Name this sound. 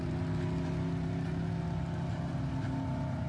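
race car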